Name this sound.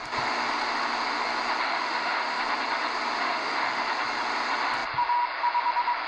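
shortwave radio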